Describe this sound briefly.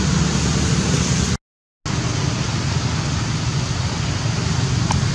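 Steady outdoor background noise: a low rumble under an even hiss, with no clear single event.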